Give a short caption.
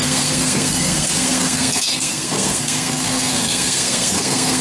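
A fishing boat's machinery gives a steady low drone under a steady hiss, with a few sharp metal knocks on the working deck.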